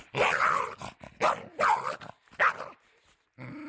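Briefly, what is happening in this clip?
Dog growling while it holds a game bird in its jaws, guarding its catch.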